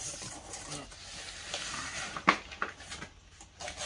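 Cardboard shipping box being handled and opened: scraping and rustling of the cardboard flaps, with scattered clicks and one sharp knock about two and a half seconds in.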